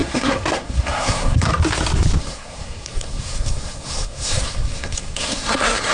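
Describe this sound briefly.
Rummaging through a plastic storage bin of packaged items: irregular clattering, scraping and rustling.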